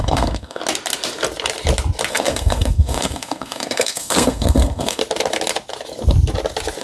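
Foil-lined plastic paydirt bag crinkling and tearing as it is pulled open and worked to empty it, an irregular run of sharp crackles with the loudest a little past four seconds in.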